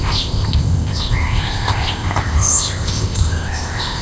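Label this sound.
bird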